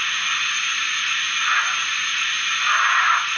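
Zimo sound decoder in a Roco BR52 HO-scale model steam locomotive playing a steady steam hiss through the model's small speaker, thin and without any bass, with a soft chuff swelling out of it every second or two as the locomotive creeps along.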